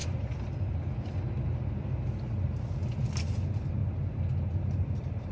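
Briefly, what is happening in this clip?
Steady low road and powertrain rumble inside the cabin of a 2024 Kia Sportage Hybrid under way, with a few sharp clicks.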